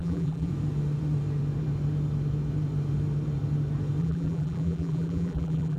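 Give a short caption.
Cabin noise of an ATR 42-600 in flight beside its Pratt & Whitney PW127 turboprop: the engine and propeller drone with a strong hum holding one pitch over a steady rumble. The aircraft is descending toward landing.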